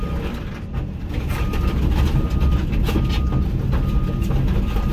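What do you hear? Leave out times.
Hyundai HX220AL excavator's diesel engine running under load, with its warning alarm beeping at a steady pace that stops briefly a few times, and scattered knocks over the engine.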